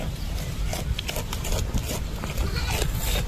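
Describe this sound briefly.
Goat milk squirting by hand into a steel pot in a steady run of short squirts, with goats bleating.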